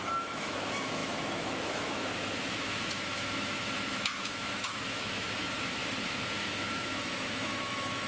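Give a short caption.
Double-blade automated circular sawmill running.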